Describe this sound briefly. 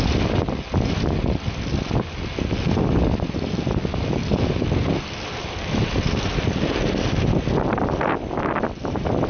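Wind buffeting the microphone of a camera on a moving bicycle, in uneven gusts throughout.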